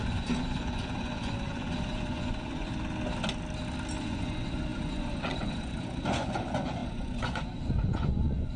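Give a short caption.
Diesel engines of a JCB 3DX backhoe loader and a Force Sanman 6000 tractor running steadily under load, with a thin steady whine over the engine drone. Several sharp knocks and clanks come at intervals.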